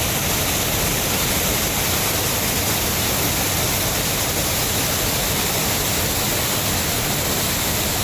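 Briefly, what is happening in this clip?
Steady rush of white water cascading over boulders in a rocky mountain stream.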